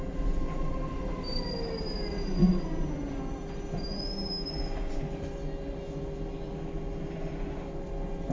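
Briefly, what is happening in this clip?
Loud electric traction motor of a Switch MetroCity (V870MC EV) battery-electric bus, heard from inside the saloon.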